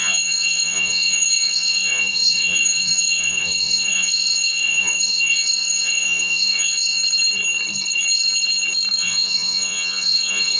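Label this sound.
bench grinder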